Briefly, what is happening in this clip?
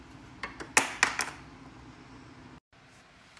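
A small plastic glue stick knocked over and off ledges by a cat, clattering and knocking onto wooden stairs and floor: a string of sharp knocks, several coming close together.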